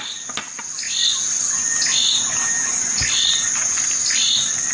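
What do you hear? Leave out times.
Insects trilling steadily on a high note.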